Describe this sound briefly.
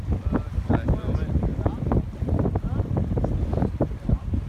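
Strong wind buffeting the microphone: a loud, constant, gusting rumble.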